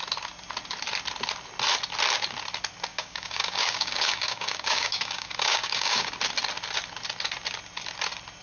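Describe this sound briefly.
Layers of a V-Cube 7 (7x7x7 puzzle cube) being turned by hand.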